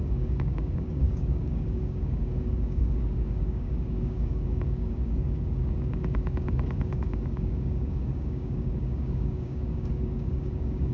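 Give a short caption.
Cabin noise of a jetBlue Airbus A321neo taxiing: a steady low rumble from its Pratt & Whitney geared-turbofan engines at taxi thrust and the rolling airframe.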